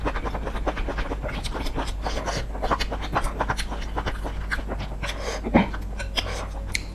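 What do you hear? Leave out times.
Close-miked biting and chewing of hot-pot food, including corn on the cob, with many quick crackly bites and chews in uneven clusters. A steady low hum runs underneath.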